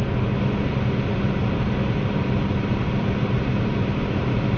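Case IH 290 tractor's diesel engine running steadily, heard from inside the cab as a low, even drone that cuts in suddenly at the start.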